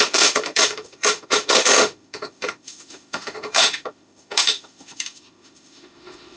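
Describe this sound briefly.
Clinks, knocks and clatter of metal and glass as a vintage clock-parts cleaning machine is handled: the parts basket, the glass jar of cleaning solution and the swinging motor head are moved and set in place. The sounds come in irregular clusters of sharp clicks.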